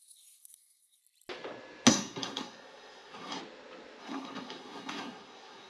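Handling knocks and clunks. They start about a second in: a loud knock, then several lighter knocks spread over the next few seconds, and another loud knock at the very end.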